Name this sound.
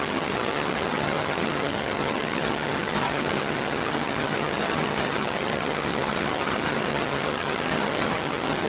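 waterfall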